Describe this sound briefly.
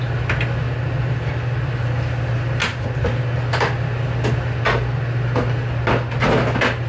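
Kitchen food-preparation sounds: scattered clicks and clinks of utensils and dishes.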